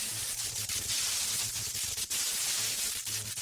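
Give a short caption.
Electric discharges sparking: a dense crackling hiss full of sharp snaps, over a steady low electrical hum.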